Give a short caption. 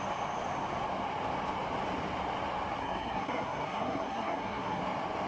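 Onboard running noise of a Tokyo Metro 05N-series subway train travelling at speed: a steady rumble of wheels on rail.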